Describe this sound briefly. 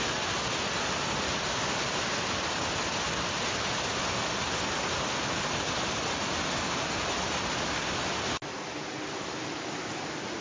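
Flash floodwater. First a quieter stretch of water moving over a flooded floor, with scattered clicks and knocks.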